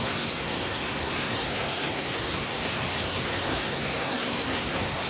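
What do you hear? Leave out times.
Heavy rain falling steadily onto standing floodwater, an even, unbroken hiss.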